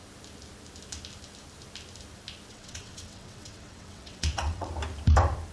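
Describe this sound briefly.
Blaupunkt P-150 automatic direct-drive turntable: light scattered ticks from the stylus riding the record's run-out groove.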